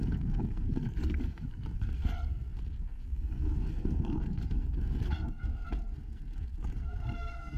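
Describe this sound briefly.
Mountain bike ridden fast down a rocky dirt trail, heard from a rider-mounted action camera: a steady rush of wind and tyre noise with knocks and rattles as the bike rolls over rock. A high-pitched whine from the bike comes and goes several times.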